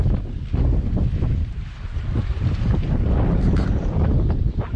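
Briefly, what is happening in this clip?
Wind buffeting the camera microphone: a low, uneven noise that swells and drops in gusts.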